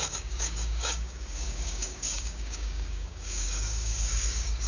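Pencil scratching on a wooden board while marking a cutting line: several short strokes, then a longer drawn stroke in the second half.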